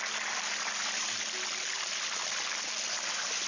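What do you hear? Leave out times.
Hot-spring water running steadily over rocks close by, a continuous rushing of flowing water.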